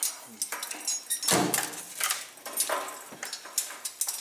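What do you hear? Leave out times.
A steel 330 Conibear body-grip trap being forced into a plastic bucket, metal clinking and rattling against the plastic as the bucket flexes and stretches to fit. The sounds are irregular scraping and knocking.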